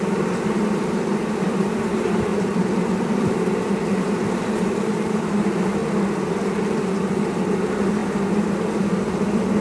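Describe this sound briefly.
Honeybee colony humming inside the hive: a steady, dense buzz of many bees at once.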